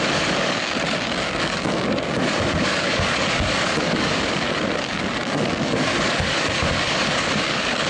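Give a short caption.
Aerial fireworks bursting into dense crackle that comes in waves.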